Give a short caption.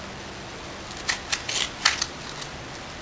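Spoon scooping avocado flesh from the skin and knocking against a plastic bowl.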